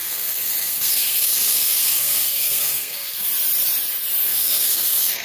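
Angle grinder with a cut-off disc cutting through perforated galvanized steel cable tray: steady grinding of the disc in the sheet metal, with a brief dip about two and a half seconds in, easing off about five seconds in.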